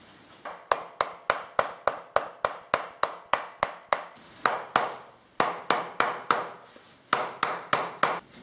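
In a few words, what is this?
hammer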